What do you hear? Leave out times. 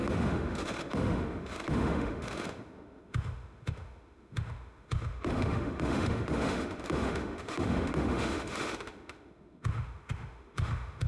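Multi-shot firework cakes firing.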